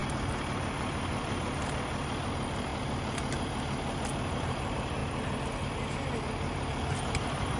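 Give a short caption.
Kenworth semi truck's diesel engine idling steadily.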